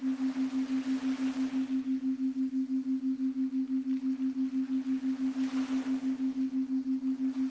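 A steady low pure tone pulsing evenly about five times a second, a meditation tone like those used for headphone listening, under a faint hiss that swells twice.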